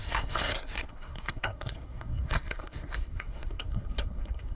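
Irregular sharp clicks and knocks over a low rumble: handling noise from a camera being moved and swung about.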